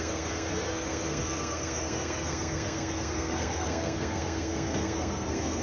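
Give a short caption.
Tractor-driven wheat thresher running steadily with its tractor's diesel engine, threshing sheaves of wheat as they are fed into it.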